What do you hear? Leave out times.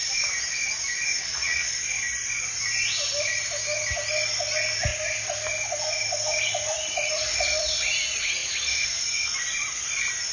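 Jungle ambience dominated by a dense insect chorus.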